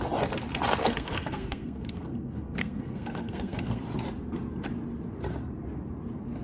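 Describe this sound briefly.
Cellophane wrappers of Panini Prizm cello packs crinkling and tearing as the packs are opened, with trading cards being handled, in irregular short rustles and crackles.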